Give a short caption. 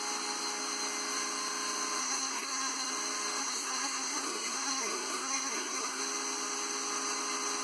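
Countertop electric blender running steadily, mixing a liquid cake batter of milk, oil and eggs.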